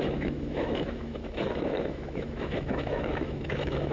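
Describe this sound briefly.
Climbers' boots crunching in trodden snow in an irregular walking rhythm, with poles planting, over a steady low hum.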